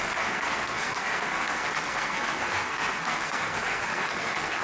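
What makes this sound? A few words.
applause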